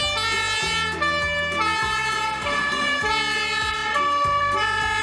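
Fire engine siren sounding as an aerial ladder truck drives past, over the hum of its engine.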